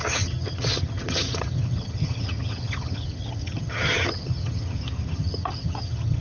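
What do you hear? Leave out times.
Close-up eating sounds: a person chewing and biting fish soup with crunchy water mimosa and chili, in irregular crunchy bites.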